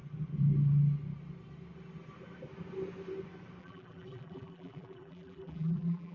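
A low, steady rumble with a slight hum in it, swelling louder about half a second in and again about six seconds in.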